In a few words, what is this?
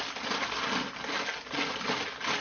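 food wrapper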